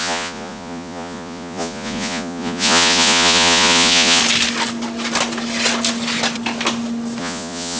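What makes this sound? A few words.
paper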